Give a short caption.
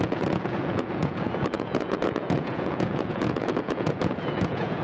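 Fireworks display in a dense barrage: many shells bursting and crackling in rapid succession with no pause, loud and continuous.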